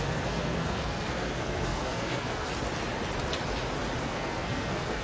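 Heavy rain falling steadily, an even, continuous hiss of rain.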